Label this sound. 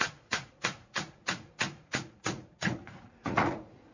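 CV joint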